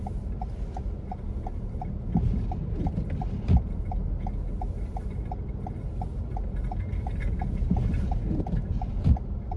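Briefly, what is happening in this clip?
Car driving slowly over a snow-covered road, heard from inside the cabin: a steady low rumble of tyres and engine, with a regular light ticking throughout and a few sharper knocks.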